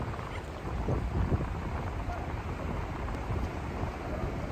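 Wind buffeting the phone's microphone over the wash of small waves breaking on a sandy beach, a steady, rumbling roar.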